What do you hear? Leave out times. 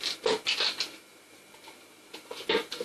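Light clicks, taps and a brief scrape of a spoon and utensils against a plastic blender jug as chopped vegetables and yogurt are put in. The sounds come singly and irregularly, about ten in all.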